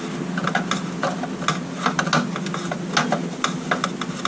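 Irregular sharp clicks and taps of a screwdriver working tight screws out from deep inside a plastic lantern housing.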